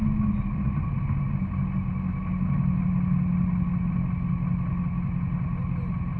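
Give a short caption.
Duramax diesel pickup engine running near idle, heard close up from the hood.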